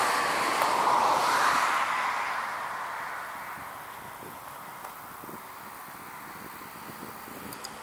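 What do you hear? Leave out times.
Road traffic: several cars pass one after another on a country road, their tyre noise swelling and fading in turn.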